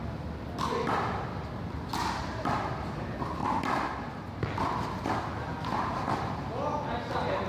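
One-wall handball rally: a small rubber ball is slapped by hand and hits the wall and court in a string of sharp smacks, several in quick succession, with voices in the background.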